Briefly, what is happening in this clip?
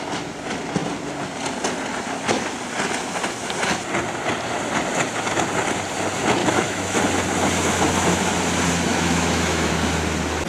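Outboard-motor water taxis speeding past, their engines running under the rush and splash of their wakes.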